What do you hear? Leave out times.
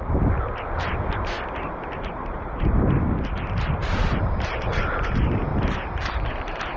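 Heavy rain and strong, gusty wind buffeting the microphone, the noise swelling and easing with each gust.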